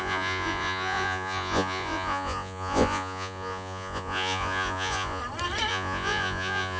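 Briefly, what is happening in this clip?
Electric motor and geared drivetrain of an RC4WD Gelände II 1:10 scale crawler whining under throttle as it climbs a loose dirt and rock slope, the whine rising and falling in pitch, with a few short clicks from the tyres and chassis on rock.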